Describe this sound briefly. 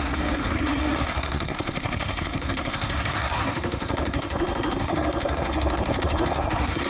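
Huina 1594 RC excavator's electric motors and gears whining as it works its arm and bucket into a dirt pile, with dirt scraping. The noise stops briefly several times and picks up again.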